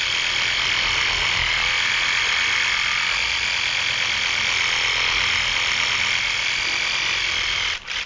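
Electric toothbrush running as it brushes teeth: a steady, unbroken buzz with no change in speed.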